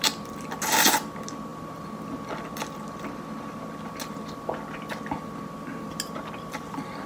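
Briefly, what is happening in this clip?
A person eating instant cup noodles with chopsticks: slurping the noodles in and chewing.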